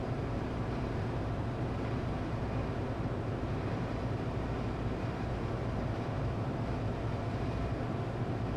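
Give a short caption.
Steady noisy hum of commercial kitchen equipment.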